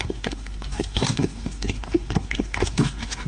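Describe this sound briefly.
Lamb suckling from a feeding bottle: a fast, irregular run of wet sucking clicks and smacks at the rubber teat.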